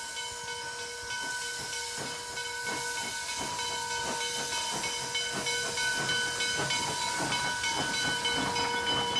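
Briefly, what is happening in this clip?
Steam locomotive Pennsylvania Railroad 643, a 0-6-0 switcher, sending off steam as a steady, whistling hiss with a fixed pitch, growing louder as it moves off and passes.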